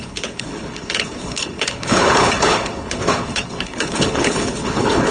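Bicycle rattling and clicking as it rides over a rough gravel and dirt path. A rush of tyre noise on the loose ground grows louder from about two seconds in.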